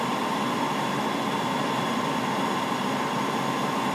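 Steady airliner flight-deck background noise: an even hiss over a low hum, with a faint steady whine.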